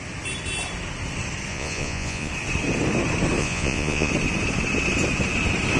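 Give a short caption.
Busy street traffic: a steady rumble of motorcycles and other vehicles, with short horn toots and voices in the background.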